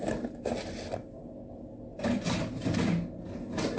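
Clear plastic food containers knocking and clicking against each other and the counter as they are handled and stacked: a few short knocks, a pause of about a second, then a quicker run of clatter.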